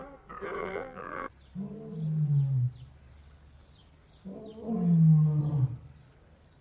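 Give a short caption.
An animal calling: a run of short, quick calls.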